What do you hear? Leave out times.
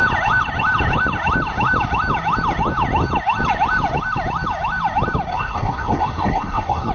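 Police patrol car siren sounding a fast yelp.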